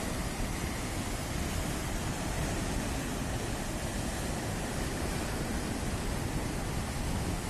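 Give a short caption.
Mediterranean sea waves breaking and washing over shoreline rocks: a steady rush of surf.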